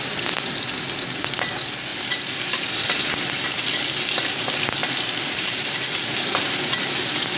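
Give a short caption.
Hot oil sizzling in a steel wok as garlic and cubes of dry tofu fry.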